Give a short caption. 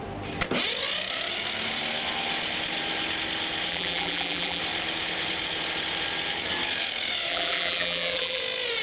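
A heavy-duty Delco Remy starter motor run on an automatic test bench.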